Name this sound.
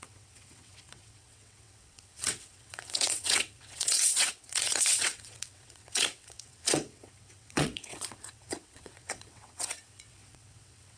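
slime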